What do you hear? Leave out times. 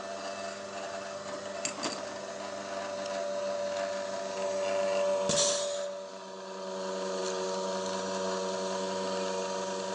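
Electric screw oil press running steadily with a motor hum while crushing nigella (kalonji) seeds.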